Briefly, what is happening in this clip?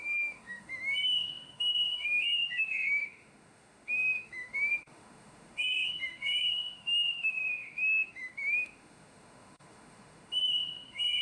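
Kedasih cuckoo singing.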